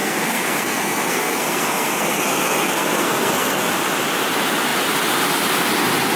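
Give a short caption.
Ocean surf breaking on a beach: a steady, even wash of waves.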